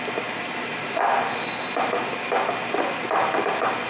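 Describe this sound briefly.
Hands mixing chickpea-flour dough in a ribbed glass bowl: irregular knocks and clinks against the glass, about a dozen, each ringing briefly.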